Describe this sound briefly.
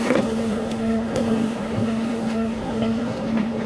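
Steady hum of an express passenger boat's engines and machinery.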